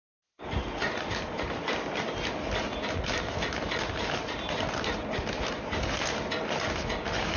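Scissors cutting through a thick paper takeaway bag: a run of crisp snips with the paper crackling and rustling, starting about half a second in, with the sharpest snip near the end.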